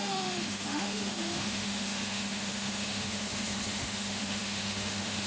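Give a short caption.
Shrimp, diced onion and garlic frying in oil in a stainless steel pan, a loud steady sizzle, over a constant low hum.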